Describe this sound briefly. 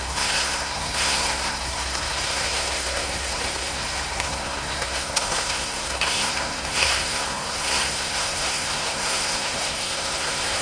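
Battery-operated Rosko Hy-Que the Amazing Monkey toy (Nomura, Japan) running: its electric motor and gearing whir steadily with scattered clicks as it moves through its actions.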